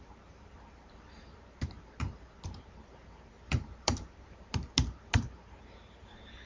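Scattered keystrokes on a computer keyboard: about eight separate clicks in two short runs, with pauses between them.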